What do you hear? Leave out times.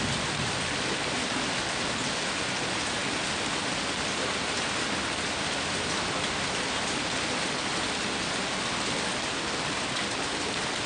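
Steady rain falling: an even hiss with many small drop ticks on top, unchanging throughout.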